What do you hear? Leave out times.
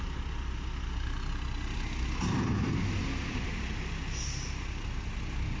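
Weichai diesel engine of a KAT 3604 four-wheel-drive tractor running steadily as it creeps along a flatbed truck deck. Several short hisses break in over it.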